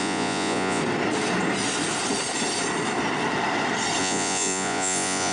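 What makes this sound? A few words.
train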